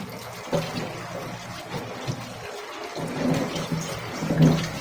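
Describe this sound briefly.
Kitchen tap running into a sink while raw chicken is rinsed by hand under the stream, with uneven splashing and small knocks throughout.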